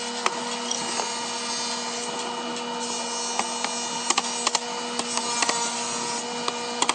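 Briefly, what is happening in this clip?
Wooden cabinet door parts knocking and rubbing as they are handled and fitted together, with scattered sharp wooden clicks over a steady machine hum.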